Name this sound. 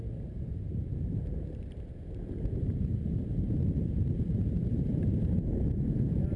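wind noise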